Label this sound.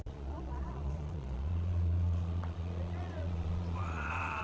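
jeep engine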